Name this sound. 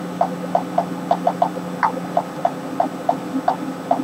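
smartphone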